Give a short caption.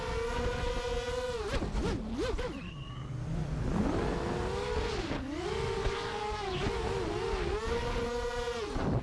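Racing quadcopter's four DYS MT2206 2300kv brushless motors and 5045 props whining.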